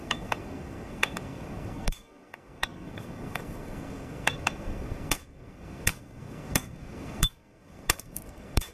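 Geological hammer striking a stone nodule on rock, about fifteen sharp blows at an uneven pace, each with a brief high metallic ring, as it is knocked open to see if a fossil is inside.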